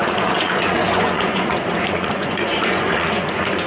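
Egg curry gravy bubbling in a pan at a simmer, with small pops and crackles, while a spatula stirs through it.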